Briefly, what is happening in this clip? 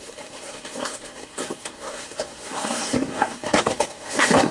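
Scattered rustling and small clicks and knocks of objects being handled.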